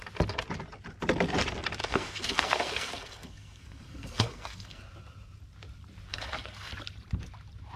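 Water splashing and churning beside a kayak as a hooked fish thrashes at the surface, loudest over a couple of seconds near the start. Three sharp knocks against the kayak's hull are spread through it.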